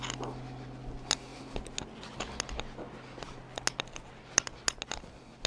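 Light, irregular clicks and taps from footsteps and handling while walking between rooms, over a faint steady low hum.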